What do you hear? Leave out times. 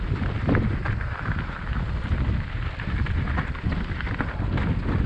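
Wind buffeting a helmet-mounted camera's microphone during a mountain-bike descent, with tyres crunching over a dirt and stone trail and frequent knocks and rattles from the bike over bumps.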